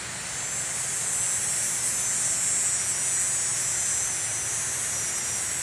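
Steady high-pitched chorus of insects, growing a little stronger about a second in, over a faint low hum.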